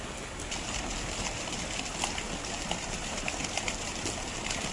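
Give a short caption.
Water cascading steadily over rocks in a small garden waterfall, a constant rushing splash.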